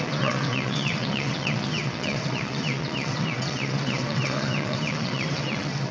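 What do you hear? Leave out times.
An animal chirping.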